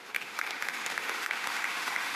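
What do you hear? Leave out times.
A church audience reacts.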